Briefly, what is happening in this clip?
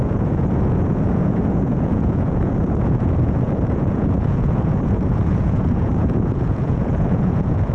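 Yamaha VMAX HPDI two-stroke V6 outboard running at high speed, around 98 mph, pushing a Hydrostream hull. The engine is loud and steady, mixed with wind buffeting on the microphone and the hiss of spray.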